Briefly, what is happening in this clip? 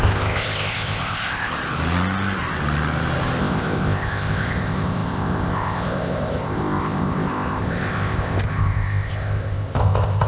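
Off-road 4x4 engine revved hard again and again under load, its pitch climbing with each push over a steady rush of noise, while a Jeep Grand Cherokee stuck in deep mud is dragged out on a tow strap.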